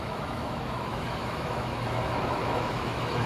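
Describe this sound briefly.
Osaka Metro 22 series subway train approaching through the tunnel, a steady rumble that grows gradually louder.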